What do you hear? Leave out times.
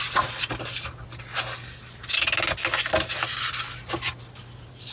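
Magazine pages being turned by hand, one after another.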